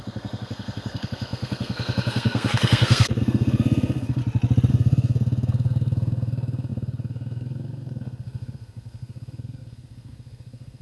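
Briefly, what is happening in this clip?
Small motorcycle riding along a stony dirt track.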